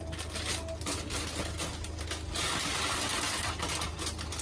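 Cooking handling sounds at the stove: scattered light clicks and taps, then about a second of louder rustling, rattling noise a little past the middle, over a low steady hum.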